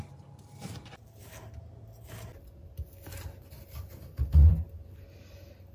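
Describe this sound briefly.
Kitchen knife finely slicing green onion into shreds on a plastic cutting board.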